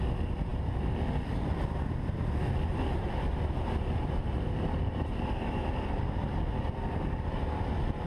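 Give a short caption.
Dual-sport motorcycle's engine running while riding on a dirt track, its pitch rising and falling with the throttle over a steady rumble.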